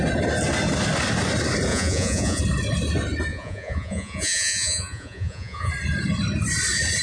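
Norfolk Southern freight train of tank cars and covered hoppers passing close by, its wheels rumbling on the rails. High-pitched wheel squeal comes in twice in the second half, about four seconds in and again near the end.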